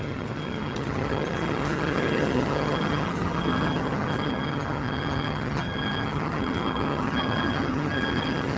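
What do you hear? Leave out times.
Street traffic.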